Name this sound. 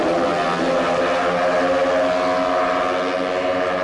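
scooter engine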